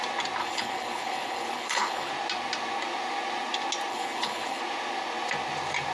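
Scattered light metallic clicks and taps from a carburetor and its air intake box being handled and fitted by hand, with a sharper click about one and a half seconds in. A steady hum runs underneath.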